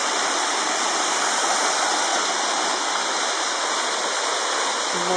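Steady rush of a waterfall pouring over rock.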